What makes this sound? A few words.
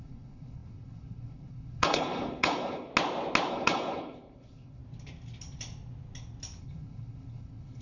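pistol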